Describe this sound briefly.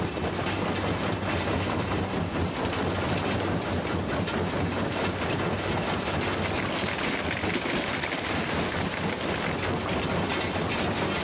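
Fintec 1107 tracked jaw crusher running under load: a steady diesel engine hum under a dense, continuous rattling clatter of limestone being fed and crushed in the jaw.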